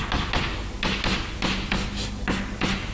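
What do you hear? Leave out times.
Chalk on a chalkboard as lines and rings are drawn: a quick, irregular run of sharp taps and short scratchy strokes.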